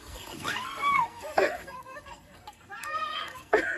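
Pool water splashing and sloshing as a baby in a swim float slaps at the surface. A high, rising-and-falling squeal comes about a second in, and there are two sharp splashes, one midway and one near the end.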